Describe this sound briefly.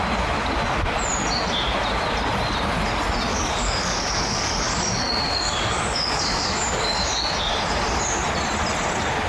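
River water running with a steady rush, with birds singing in short high phrases through most of it. A few brief knocks stand out.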